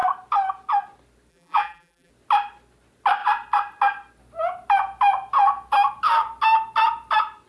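A man's natural voice imitating a turkey call on an inhaled breath, hand cupped over the mouth, done in his low register. It comes as runs of short notes, about three a second, each dropping in pitch, with a faster, more continuous run over the last three seconds.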